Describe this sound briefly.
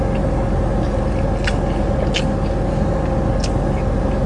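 A mouthful of thin-crust pizza being chewed, with scattered small mouth clicks and smacks, over a steady hum in a car's cabin.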